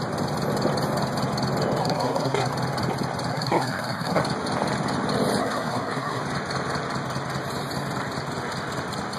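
Engine of a motorized parade float running steadily as it drives off over gravel, with a few sharp clicks along the way.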